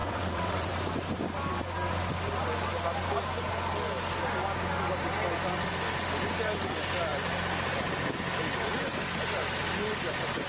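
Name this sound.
engine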